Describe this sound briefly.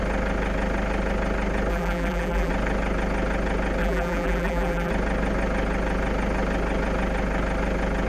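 A vehicle engine idling steadily and evenly, with a few light clicks.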